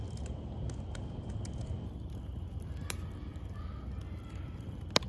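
Wood campfire burning in a metal fire ring, crackling with scattered sharp pops over a steady low rumble; one loud pop comes about four and a half seconds in. The sound fades out at the end.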